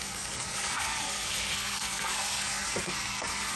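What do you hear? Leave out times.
Ground beef keema with potato cubes and coriander leaves frying in a nonstick pan, with a steady sizzle. A spatula clicks and scrapes against the pan now and then as the mix is stirred.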